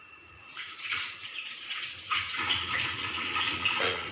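Kitchen tap running water into a sink while a pot is rinsed, starting about a second in. A couple of knocks from the pot being handled in the basin.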